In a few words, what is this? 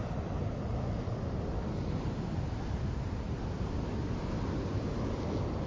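ocean waves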